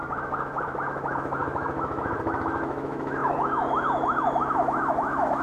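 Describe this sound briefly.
Helicopter approaching, its engine and rotor growing steadily louder.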